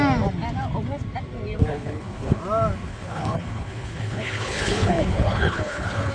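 Voices calling out over a steady low rumble of wind and road noise, heard from riding in an open-sided cart.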